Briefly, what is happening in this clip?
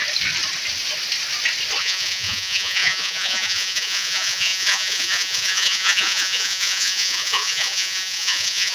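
Hailstorm with heavy rain pelting down: a dense, steady hiss scattered with many small sharp ticks of hailstones striking.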